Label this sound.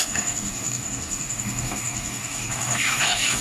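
sizzling onions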